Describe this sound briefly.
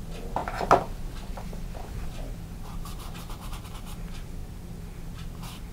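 Paintbrush scrubbing oil paint onto a textured stretched canvas.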